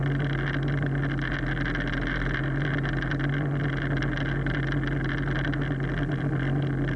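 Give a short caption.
Small Hangkai outboard motor running steadily, pushing an inflatable boat, with a sound the owner calls weird.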